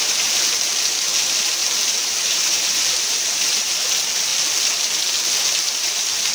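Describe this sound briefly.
Steady rush of a forest stream splashing and cascading over rocks.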